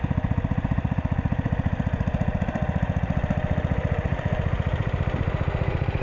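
The single-cylinder Briggs & Stratton Model 23 engine of a 1951 Power King garden tractor, running steadily with a rapid, even firing beat as the tractor drives along.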